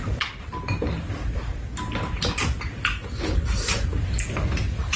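Spoons and chopsticks clinking and scraping against ceramic bowls at a meal, in irregular light clicks a few times a second.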